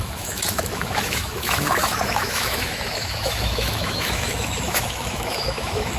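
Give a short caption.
Shallow creek water trickling faintly, with a few light clicks and knocks.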